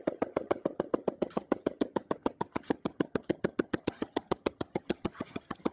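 Seal rapidly patting its own belly with a fore flipper: an even, fast train of slaps, about seven a second.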